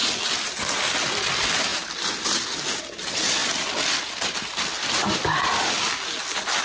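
Tissue paper and bubble wrap rustling and crinkling in irregular handfuls as they are handled and pressed around a wrapped package.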